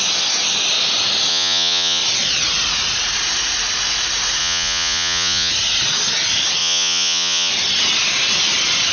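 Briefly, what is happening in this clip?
High-pressure washer jet spraying water into a tractor's radiator core: a loud, steady hiss whose tone shifts slowly as the jet is swept across the fins.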